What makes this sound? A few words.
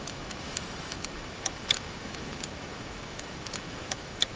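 Morse key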